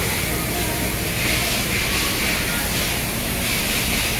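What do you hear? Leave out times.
Steady background hiss with no distinct event.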